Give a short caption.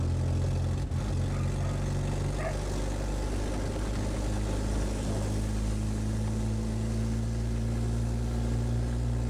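Škoda 440 Spartak's four-cylinder engine running under way, heard from inside the cabin.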